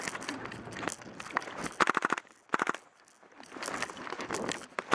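Airsoft gun firing rapid full-auto bursts, a fast run of sharp clicking shots about two seconds in, a short second burst just after, and a few more scattered shots near the end.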